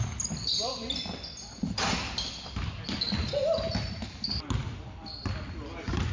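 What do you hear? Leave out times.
Basketball bouncing and dribbling on a hardwood gym floor during play, a string of knocks, with short high squeaks from basketball shoes on the court and indistinct players' voices, in the echo of a large gym.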